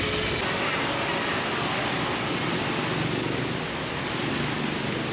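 Harley-Davidson Street Bob's V-twin engine running at low speed, its steady low note swelling briefly about two and a half seconds in.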